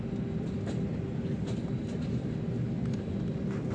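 Airliner cabin noise as the plane rolls on the ground: a steady low engine rumble with a constant hum, and scattered light clicks and rattles from the cabin.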